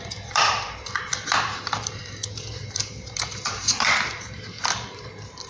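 Irregular sharp plastic clicks and knocks as a rechargeable battery pack and its plug are pressed and fitted into the plastic battery bay of a remote-control rock crawler truck. The loudest clicks come about half a second in and about four seconds in.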